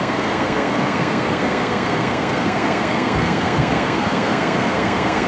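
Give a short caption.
Steady rushing noise of an electric room fan running.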